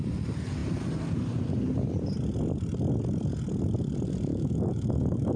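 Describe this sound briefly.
Steady wind buffeting on the microphone of a moving KhVZ Sputnik bicycle, mixed with the rumble of its tyres rolling over wet asphalt.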